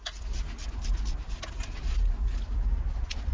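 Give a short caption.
Scattered clicks and light metallic knocks.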